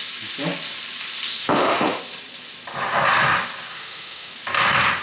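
Chicken, peppers and onions sizzling in hot oil in a frying pan, a steady hiss that swells louder three times.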